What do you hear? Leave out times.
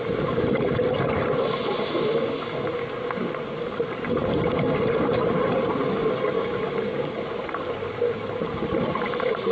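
Scuba diver's breathing through a regulator, heard underwater.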